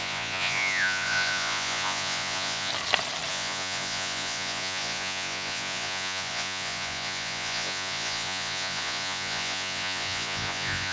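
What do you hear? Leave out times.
Beef steak frying in hot fat in a small nonstick pan: a steady sizzle that swells and eases as the steak is turned and pressed with steel tongs.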